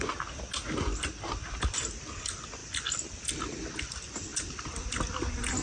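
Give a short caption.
A man chewing and eating snake meat and bamboo shoots close to the microphone, with many short, sharp mouth clicks and smacks.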